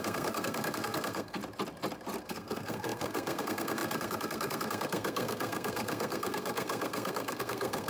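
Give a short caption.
Brother PE-770 embroidery machine stitching through felt.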